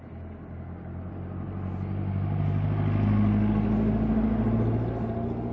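A motor's steady low hum and rumble, growing louder toward the middle and easing off near the end.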